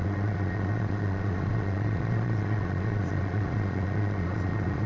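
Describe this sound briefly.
Schweizer 300C (Hughes 269C) light helicopter in cruise, heard from inside the cockpit: the piston engine and rotors make a loud, unchanging drone with a strong low hum and a thin steady high tone over it.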